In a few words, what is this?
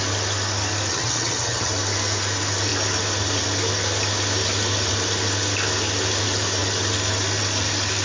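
shower head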